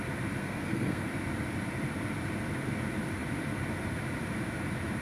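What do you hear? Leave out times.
Steady low rumble of a waiting car heard inside its cabin, its engine idling.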